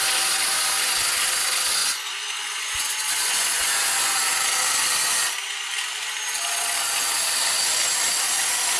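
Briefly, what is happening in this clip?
Electric drill running with its bit working against dry coconut, a continuous grinding noise over the motor's whine.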